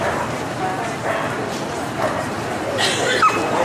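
A Samoyed gives a short, high yip with a rising pitch about three and a half seconds in, over ringside chatter.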